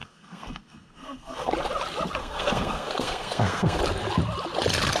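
Water splashing and sloshing at the surface as a hooked largemouth bass thrashes on the line. It builds about a second in, with sharper irregular splashes through the middle and again near the end.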